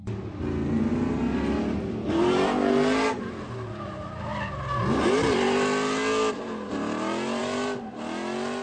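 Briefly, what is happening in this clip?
Drift cars sliding on a track: engines revving up and falling back again and again, with tyre squeal.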